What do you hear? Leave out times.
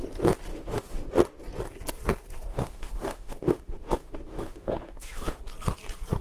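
Close-miked crunching and chewing of frozen food chunks coated in green powder.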